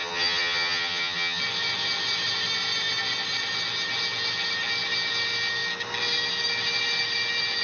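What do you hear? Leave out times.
Handheld rotary tool running at high speed with a steady high whine as its small grinding bit works against the steel of an adjustable wrench. The whine dips briefly and shifts slightly in pitch a few times as the bit bears on the metal.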